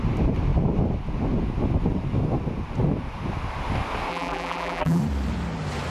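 Ocean surf breaking on the beach with wind buffeting the microphone, a dense steady rumble. About five seconds in it cuts off and a short pitched sound glides up and down.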